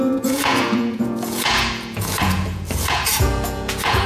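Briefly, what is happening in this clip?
Chef's knife slicing a half onion on a cutting board.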